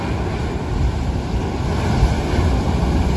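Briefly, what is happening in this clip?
Rough sea surf breaking and crashing against the concrete tetrapods of a breakwater, a continuous rushing roar with wind buffeting the microphone.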